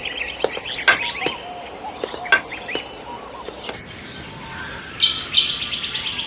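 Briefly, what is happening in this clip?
Small birds chirping in repeated quick trills.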